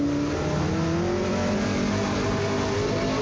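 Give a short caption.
Sportsman stock car's engine at racing speed, heard from inside the cockpit.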